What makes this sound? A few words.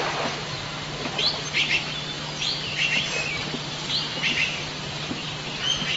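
bird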